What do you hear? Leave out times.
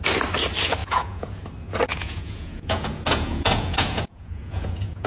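Irregular light clicks and knocks as eggs are set one by one into a refrigerator door's plastic egg tray and packaged items are put onto the door shelves.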